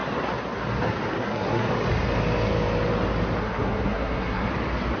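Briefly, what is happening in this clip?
Street traffic: cars and a box truck driving past.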